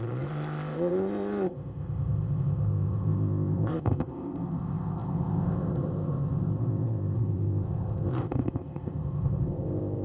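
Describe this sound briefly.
Audi R8 5.2 V10 through a Cobra Sport valved cat-back exhaust, heard at the tailpipe while being driven: the engine note climbs steeply under acceleration and drops sharply at each gear change, again and again. Between pulls it falls away as the throttle is lifted, with several sharp cracks from the exhaust on the overrun.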